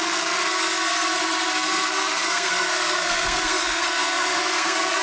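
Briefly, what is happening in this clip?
Two sub-250 g quadcopters, a Hubsan Zino Mini Pro and a DJI Mini 2, hovering indoors: a steady, high propeller whine made of several tones held at an even pitch.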